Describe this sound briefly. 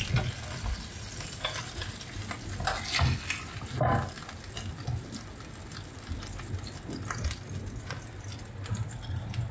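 Rava-coated pomfret frying in shallow oil, sizzling and crackling steadily, while a spatula scrapes and knocks against the pan as the fried fish is lifted out.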